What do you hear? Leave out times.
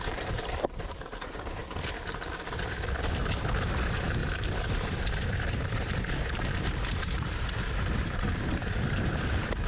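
Riding noise from a mountain bike descending a wet dirt trail: wind buffeting the camera microphone over the rattle of the bike and its tyres on the dirt.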